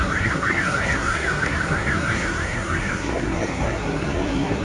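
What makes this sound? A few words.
car alarm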